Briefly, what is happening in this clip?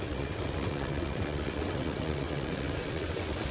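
Freight train's diesel locomotive sounding its air horn.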